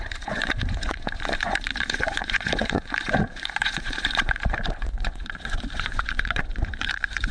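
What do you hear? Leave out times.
Water heard underwater through a snorkeller's camera: muffled sloshing and gurgling with many small clicks and knocks, a few low swells of rumble, and a steady high whine throughout.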